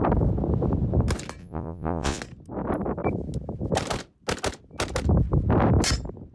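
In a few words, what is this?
rifle gunfire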